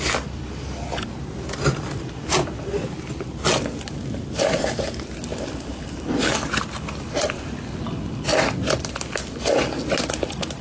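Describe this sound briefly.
Soft butter slime being poked, stretched and pressed by hand.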